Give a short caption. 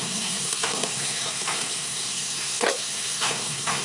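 Hand tool clinking and tapping against metal engine parts around the water pump.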